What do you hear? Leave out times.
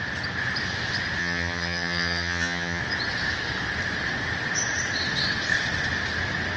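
Steady harbour ambience at a ferry pier: a low rumble under a constant high-pitched hum, with scattered light clicks and a few short high chirps.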